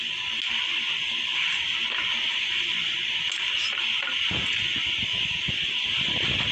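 Cloth rustling and being pushed about at a sewing machine, with a few light clicks over a steady hiss; the handling grows busier about two-thirds of the way through.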